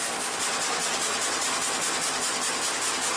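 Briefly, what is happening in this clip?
Log sawmill machine running steadily while its spiked feed rollers drive a pine log through the saw, giving a continuous loud mechanical noise.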